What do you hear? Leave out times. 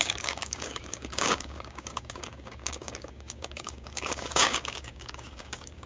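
A plastic snack bag crinkling as it is tugged and pulled open by hand.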